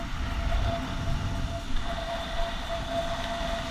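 Wind buffeting the microphone over waves washing onto the shore, with a steady high whine underneath.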